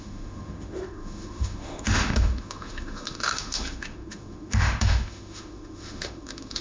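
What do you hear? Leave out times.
A wire whisk beating eggs in a stainless steel bowl.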